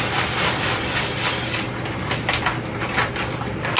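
In-shell sunflower seeds pouring from a bag into a bowl: a continuous clatter of seeds on seeds that stops about two seconds in, followed by scattered clicks as the last seeds fall and the bag is handled, the sharpest one near the end.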